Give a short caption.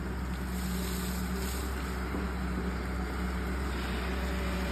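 Diesel engine of a Hyundai long-reach excavator running steadily under hydraulic load while it digs.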